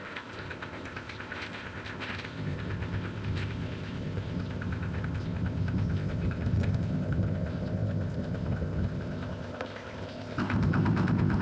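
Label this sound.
tractor engine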